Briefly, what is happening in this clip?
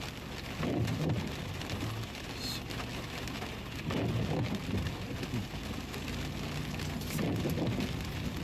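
Rain pattering steadily on a car's windshield and roof, heard from inside the cabin.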